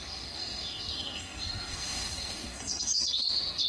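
Small songbirds singing: soft, sweeping phrases at first, then a louder run of quick chirps and trills from about three seconds in, over a steady low background noise.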